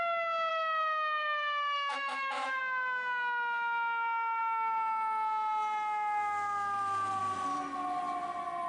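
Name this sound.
fire engine siren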